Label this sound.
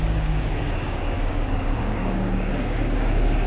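engine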